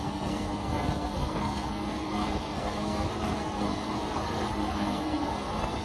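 Jet ski engine running steadily at cruising speed, a constant drone under a steady rush of wind and water noise.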